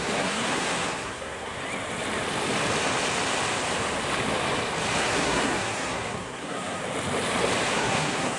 Livathou, Greece - waves on beach
Not the greatest recording but it will loop seamlessly.